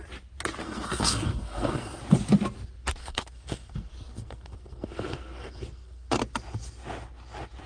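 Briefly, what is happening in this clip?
Handling noises: a rubber floor mat rustling and scraping as it is laid into a truck's footwell.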